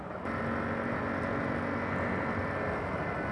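Honda CG 125 Fan's air-cooled single-cylinder four-stroke engine running as the motorcycle rides in traffic, with wind and road noise. About half a second in, the engine note gets louder and holds steady as the bike pulls harder.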